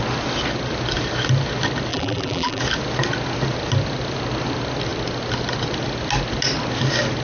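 Scattered small clicks and taps of rubber loom bands being handled and stretched onto the plastic pegs of a band loom; two sharper clicks come close together near the end.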